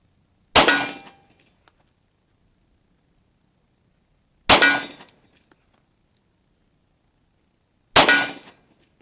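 Rock Island Armory 1911 pistol in 10mm firing three single aimed shots, about four seconds apart, each a sharp report trailing off over about half a second.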